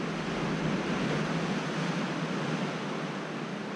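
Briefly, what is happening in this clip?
Ocean surf washing steadily below sea cliffs.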